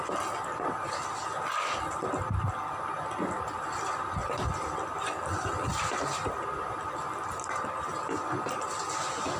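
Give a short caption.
A spatula stirring rice into a wet chicken masala in a pot: soft squelching and scraping, with scattered knocks of the spatula against the pot, over a steady faint hum.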